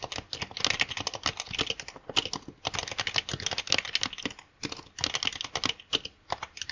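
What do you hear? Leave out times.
Fast continuous typing on a Happy Hacking Keyboard with Topre switches, a dense run of key clicks broken by a few short pauses.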